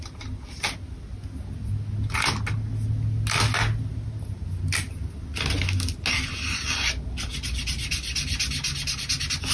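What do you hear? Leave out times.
Marker tip scribbling on paper as small circles are coloured in, faint, in several bursts of quick back-and-forth strokes, with scattered sharp clicks and taps in between.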